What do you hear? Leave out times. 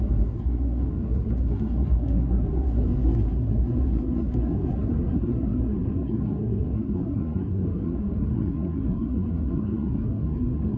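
Cabin noise over the wing of a Boeing 737 MAX 8 landing. Its CFM LEAP-1B engines and the airflow make a steady roar with a faint whine on final approach.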